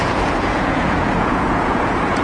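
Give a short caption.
Wind buffeting the microphone as a steady low rumble, with a couple of faint clicks.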